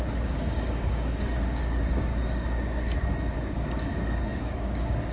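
Electric train of the Jōshin Electric Railway running on the track, heard from inside the front car. There is a steady low rumble of wheels on rail, with a faint high whine that fades about four seconds in.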